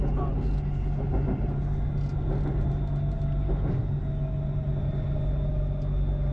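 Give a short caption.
Inside a BTS Skytrain car: a steady low rumble and hum, with an electric motor whine that falls slowly in pitch as the train slows into a station.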